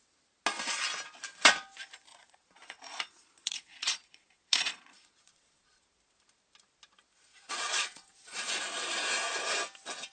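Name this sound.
power tool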